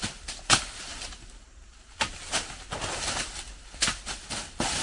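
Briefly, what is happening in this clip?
Irregular rustling and crackling of plant material being handled, with scattered sharp clicks and snaps.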